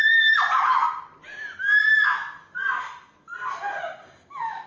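A woman's high-pitched vocal cries in a shrieking, laugh-like run of five. The first two are loudest and longest. The last three are shorter, lower and fainter.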